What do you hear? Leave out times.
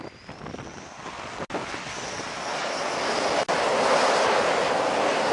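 An F/A-18 fighter jet's twin engines swelling to a loud peak as it lands on the carrier deck, with wind on the microphone and a whine that falls in pitch as the engines wind down.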